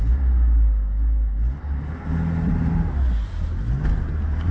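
UAZ 452 van's 2.4-litre four-cylinder petrol engine revving hard under load, heard from inside the cab as the van ploughs through deep water, with its pitch climbing a few seconds in. Water washes and splashes over the bonnet and windscreen.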